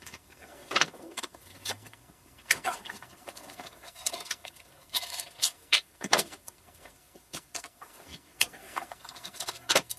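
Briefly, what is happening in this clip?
Scattered metallic clicks and clinks of a hand tool and small metal parts being worked on a Belmont dental X-ray head in a metal pan, at an uneven pace.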